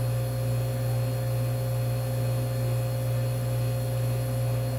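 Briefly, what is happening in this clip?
Steady low hum of a freezer running as it cools down to temperature.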